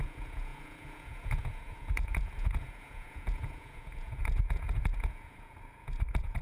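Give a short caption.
Honda CRF450X single-cylinder four-stroke dirt bike engine running under way at trail speed, with heavy wind buffeting the on-board microphone.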